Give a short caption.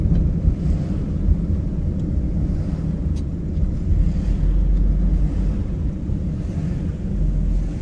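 Road noise heard from inside a moving car: a steady low rumble of engine and tyres.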